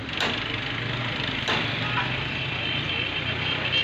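Steady low mechanical hum of workshop background noise, with two sharp knocks about a second and a half apart.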